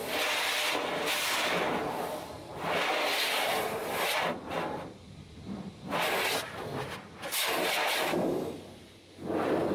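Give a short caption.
A car being washed by hand, heard from inside the cabin: irregular swishing strokes against the body that swell and fade, with a few brief lulls.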